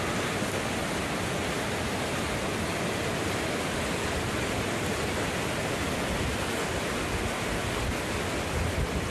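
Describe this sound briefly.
River rapids rushing over and around boulders in a steady, loud roar of whitewater.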